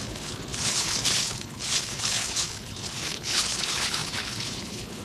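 Rustling and crinkling from a thin plastic glove and a comb working wet, perm-lotion-soaked hair onto a perm rod, in several irregular swishes.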